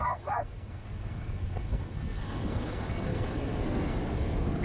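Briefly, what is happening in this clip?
Surf breaking and washing up the sand, with wind buffeting the microphone. A dog barks in three short runs.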